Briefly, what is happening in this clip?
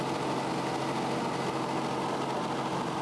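Robinson R44 helicopter in flight, heard from inside the cabin: a steady drone of its six-cylinder Lycoming piston engine and rotor with a constant low hum.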